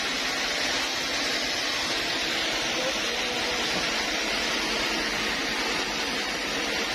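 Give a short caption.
Band sawmill running, its blade cutting lengthwise through a log: a loud, steady machine noise.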